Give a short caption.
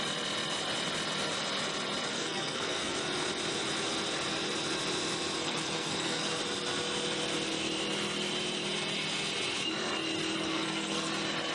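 Tianjiao CNC wood lathe turning a wooden sofa leg: a steady motor whine with several held tones under the continuous rasping of the cutter shaving the spinning wood.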